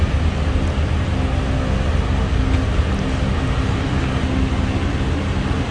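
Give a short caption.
Steady low rumble with a faint steady hum beneath it, like an engine running.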